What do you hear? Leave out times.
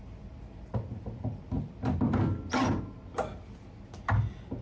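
Cordless drill with a nut driver driving a lag bolt through a wall-mount bracket.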